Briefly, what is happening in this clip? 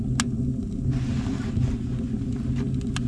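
Wood fire crackling inside a small stainless steel tent stove, with many sharp pops over a steady low rumble.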